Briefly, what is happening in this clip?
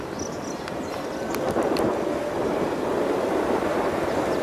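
Wind rushing and buffeting on a moving microphone.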